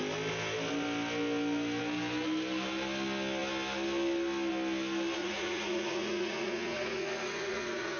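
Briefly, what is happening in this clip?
Pickup truck's pulling engine held at high revs under heavy load as it drags a weight-transfer sled, the pitch climbing slowly and staying high.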